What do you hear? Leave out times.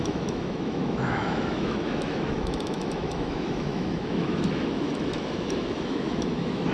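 Steady wind rumble on the microphone over the wash of ocean surf on rocks.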